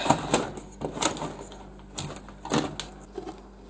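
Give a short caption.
Hand-cranked tin opener cutting around the rim of a sealed metal tin money box: irregular clicks and short scrapes of the cutting wheel on the tin as the knob is turned.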